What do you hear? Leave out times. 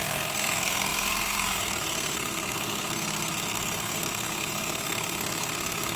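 Bowman O-gauge live steam locomotive running on a stand, its oscillating steam cylinders chuffing in a fast, steady rhythm.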